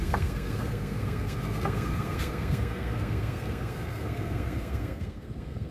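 Steady low rumble of a vehicle rolling along a wet road, road and wind noise, with a faint thin whine through the middle and a few light ticks.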